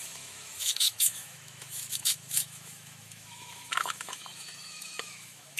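New potato being cut into sticks on a boti, the upright curved blade of a Bengali kitchen: a handful of short, sharp cutting and scraping strokes at irregular intervals. A steady low hum runs underneath.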